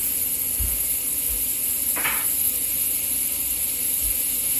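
Butter melting and sizzling in a hot frying pan: a steady high hiss, with a brief rustle about two seconds in.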